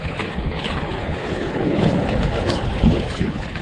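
Three-wheel inline skate wheels rolling fast over a tarmac path, with wind rushing over the action camera's microphone and a few small clacks from the wheels over the surface.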